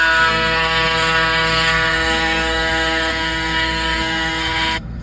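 Cordless electric hair trimmer buzzing steadily as it runs at the neckline; it cuts off suddenly near the end.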